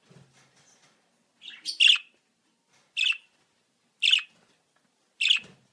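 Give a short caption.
Budgerigar calling.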